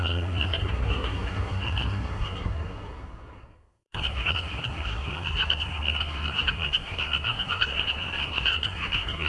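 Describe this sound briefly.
Steady chorus of calling animals: a fast, pulsing high trill over a low rumble.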